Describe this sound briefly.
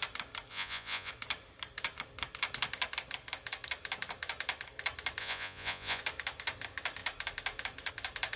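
Pet rat drinking from a cage water bottle, its tongue working the sipper spout in a fast, steady run of clicks.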